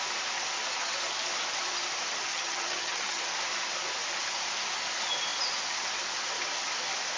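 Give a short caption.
Steady rushing of running water, like a stream.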